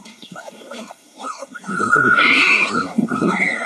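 A litter of Mudhol hound puppies, about three weeks old, whining and whimpering together, many high thin cries overlapping. The cries are faint at first and grow louder and denser from about two seconds in.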